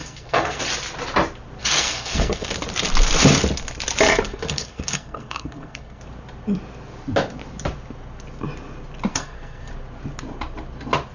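Plastic bag rustling and crinkling for several seconds as things are cleared away, loudest around the middle. It is followed by a few scattered light knocks and clicks of plastic bowls and tableware being handled.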